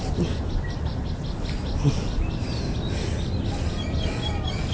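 Birds chirping over a steady low background rumble, with a quick run of short, high chirps in the second half.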